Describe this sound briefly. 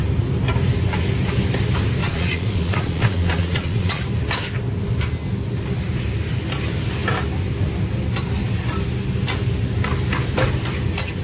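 Chicken sizzling on a flat-top griddle while two metal spatulas chop and scrape it, with many quick clicks and taps of the blades against the steel, over a steady low hum.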